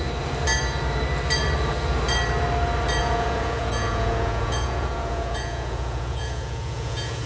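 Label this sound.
train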